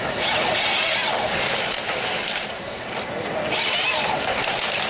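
Cat 314D excavator running under load as its PE-42 harvester head processes a log. The head's bar saw whines loudly through a cut about a second in, and again near the end.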